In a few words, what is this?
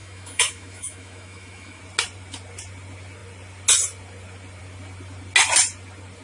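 pot and utensil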